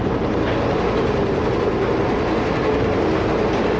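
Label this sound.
nail making machine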